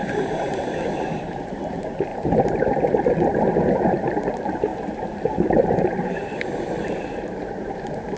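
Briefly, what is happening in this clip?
A scuba diver's regulator breathing, recorded underwater.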